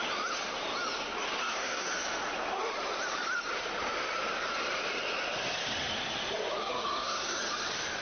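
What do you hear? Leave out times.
Small high-revving racing engines running, their pitch rising and falling as they speed up and slow down, over a steady noisy background.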